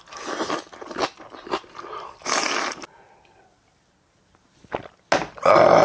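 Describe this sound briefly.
A man chewing and crunching a mouthful of food, close to the microphone, with wet clicky crunches. It goes quiet for a moment.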